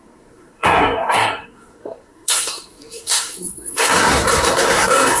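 Aluminium pressure cooker and its lid clattering as the lid is set on the pot and pushed shut: a sharp metal knock about a second in, then a run of clanks and scraping.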